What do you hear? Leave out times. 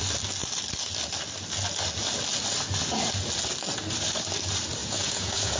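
Bubble wrap crinkling and crackling irregularly as it is handled and unwrapped by hand.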